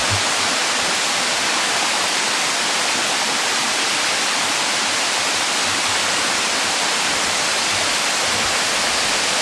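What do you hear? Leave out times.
Mountain stream rushing over rocks.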